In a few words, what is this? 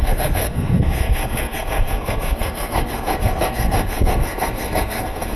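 scraping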